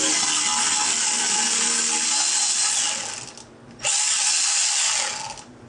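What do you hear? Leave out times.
Small power driver running in two bursts.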